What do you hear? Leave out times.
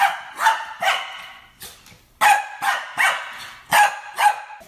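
A dog barking over and over in short, sharp, high-pitched barks, with a few brief gaps.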